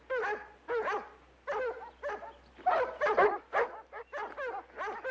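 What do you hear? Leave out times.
German shepherd dogs barking rapidly and excitedly.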